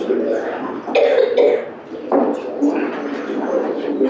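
Murmur of people talking in a large room, with a person coughing twice about a second in and once more shortly after.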